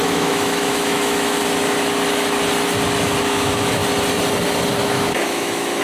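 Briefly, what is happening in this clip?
Pressure washer running with a steady motor hum and a hissing jet of water sprayed onto a tractor. The hum and spray shift abruptly several times.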